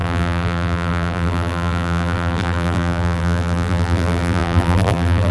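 City street traffic, cars and motorbikes passing with a steady rumble. A couple of brief sharp clicks come about two and four and a half seconds in.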